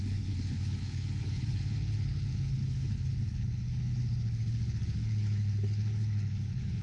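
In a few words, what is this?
car engine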